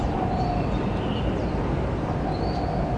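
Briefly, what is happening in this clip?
Steady low rumble of city traffic, with several faint, short high bird chirps scattered through it.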